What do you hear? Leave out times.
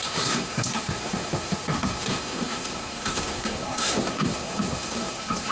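Irregular light clicks and taps of hands handling and pressing on a flat-screen TV's circuit boards inside its opened back.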